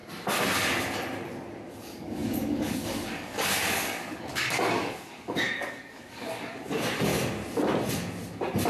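Several knocks and thumps, about six, loud and sudden, from belongings and furniture being handled and set down while a room is packed up.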